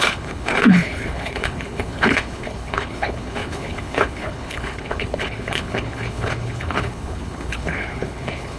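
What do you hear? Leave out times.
Close-miked chewing of black bean noodles (jajangmyeon) and dumplings: many short wet mouth clicks and smacks at an uneven pace.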